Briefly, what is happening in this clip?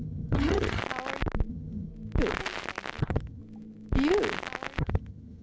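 Abstract turntablism from a vinyl record on a turntable run through a DJ mixer.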